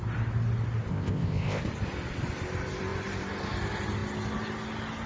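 A motor vehicle's engine running nearby: a steady low hum over a rushing noise, its pitch shifting slightly partway through.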